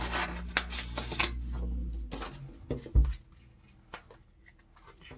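A folded paper trading-card pack being unwrapped: paper rustling and crinkling with small crackles for about three and a half seconds, ending in a thump. After that come a few faint taps as the cards are handled.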